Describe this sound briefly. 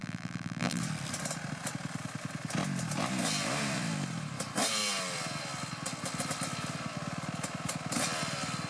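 Kawasaki KX250 two-stroke and KX250F four-stroke dirt bike engines running and being revved while the bikes stand side by side, the pitch rising and falling again and again.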